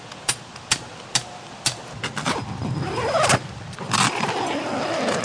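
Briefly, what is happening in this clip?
Tent being handled.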